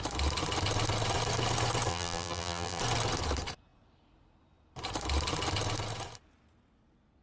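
Sewing machines stitching: a fast rattle of needle strokes with a low motor hum. It runs for about three seconds, stops, then comes back for a shorter run of about a second and a half.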